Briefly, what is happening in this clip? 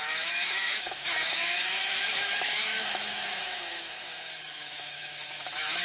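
Shifter kart engine heard onboard, its pitch climbing under acceleration and dropping back again and again as the kart shifts gears and slows for corners.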